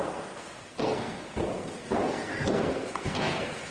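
Footsteps, about six heavy steps a little over half a second apart.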